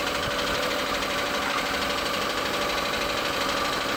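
Air compressor for a paint spray gun running steadily, with a fast, even pulsing.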